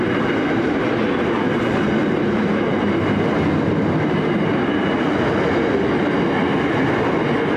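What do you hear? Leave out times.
Container flat wagons of a long freight train rolling past: a steady noise of steel wheels on the rails that holds at the same level throughout.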